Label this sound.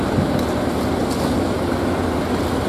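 wind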